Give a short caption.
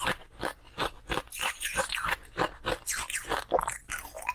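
A person biting and chewing chunks of ice close to a clip-on microphone.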